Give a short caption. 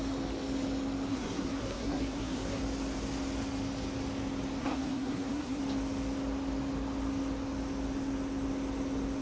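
Vaporetto water bus's diesel engine running steadily as the boat cruises, a constant hum over a low rumble, with water and wind noise.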